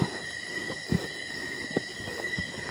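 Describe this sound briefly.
Night insects trilling in a steady, unbroken high chorus, with scattered soft footsteps and rustles on leaf litter along a forest path.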